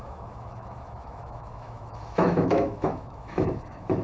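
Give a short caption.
Hacksaw cutting through 1.5-inch schedule 40 PVC pipe. After some light scraping and handling.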